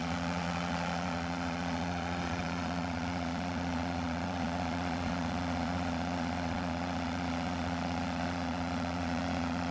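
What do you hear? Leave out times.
Case CX330 excavator's Isuzu six-cylinder turbo diesel running at a steady pitch while the machine swings and tracks.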